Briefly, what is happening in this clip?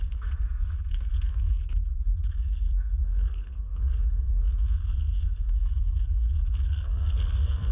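Heavy wind rumble on the microphone while gliding fast over smooth black ice, with the hiss and scrape of blades on the ice.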